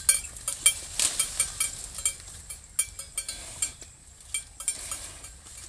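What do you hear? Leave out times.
White humped cattle browsing a leafy bush: irregular crackling, snapping and rustling of leaves and twigs as they tear at and push through the foliage, with light clinking.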